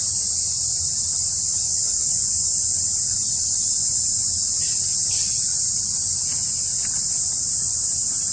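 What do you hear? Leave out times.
Steady, high-pitched insect chorus that drones on without a break.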